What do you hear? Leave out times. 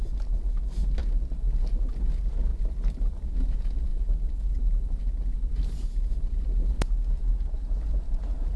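Steady low rumble of a Ford F-250's Power Stroke turbodiesel and its tyres on a rough gravel track, heard from inside the cab, with a few faint knocks.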